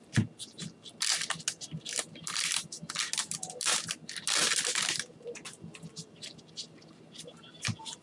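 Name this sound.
pack wrapper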